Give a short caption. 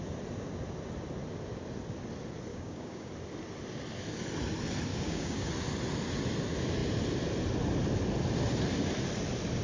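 Sea waves breaking on a rocky shore.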